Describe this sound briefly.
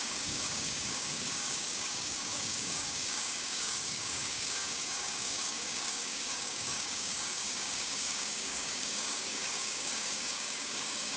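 Standing steam locomotive 60163 Tornado, an LNER Peppercorn A1 Pacific, hissing steadily as steam escapes from its front end and from its top.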